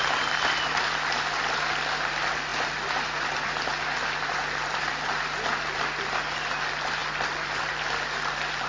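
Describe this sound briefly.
Audience applauding steadily in a hall.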